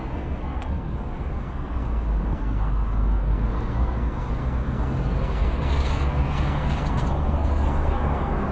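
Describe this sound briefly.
City road traffic.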